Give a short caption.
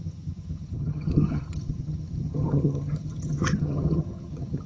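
Underwater sound with the microphone submerged.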